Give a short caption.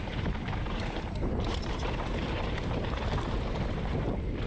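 Wind rushing over an action camera's microphone, mixed with mountain bike tyres rolling fast over a dry, loose dirt trail.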